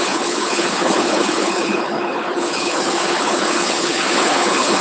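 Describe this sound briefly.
A steady machine hum and hiss of running factory equipment, with changing rustles of plastic film as a metal shaft is worked into the core of a PE film roll.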